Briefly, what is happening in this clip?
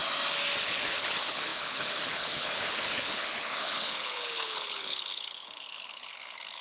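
Angle grinder with a sanding disc grinding across a pine board to roughen its surface, giving new wood a rough, aged look.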